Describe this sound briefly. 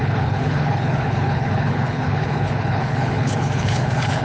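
Steady low background hum.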